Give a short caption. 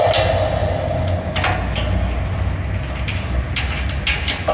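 Scattered small metal clicks and taps as a screwdriver turns screws to mount a sensor bracket on a metal plotter stand.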